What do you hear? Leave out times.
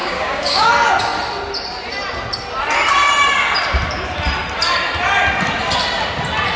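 Gym noise of a live basketball game: a basketball bouncing on the hardwood court, sneakers squeaking, and spectators and players calling out, echoing in the large hall.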